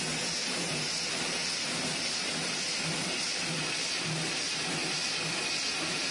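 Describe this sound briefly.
BOPP tape slitting and rewinding machine running at speed: a loud, steady hiss of film running over the rollers and winding onto the rolls, with an even pulsing underneath.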